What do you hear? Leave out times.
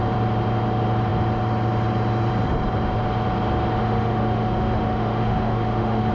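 John Deere tractor engine running at a steady speed, driving a Penta vertical-auger feed mixer wagon, with a strong low hum.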